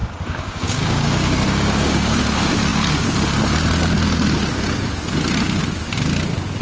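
Honda TRX Rincon 680 ATV's single-cylinder engine running steadily under throttle while the quad drives through a shallow stream. Its tyres throw up splashing water, which joins the engine about a second in.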